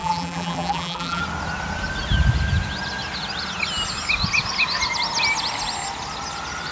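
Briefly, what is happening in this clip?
A siren wailing in slow cycles: its pitch climbs, holds.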